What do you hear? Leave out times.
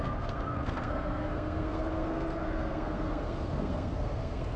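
Road traffic: a steady low rumble.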